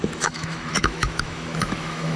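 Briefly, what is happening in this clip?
Handling noise as a small camera is moved and set in its mount: rubbing and shuffling.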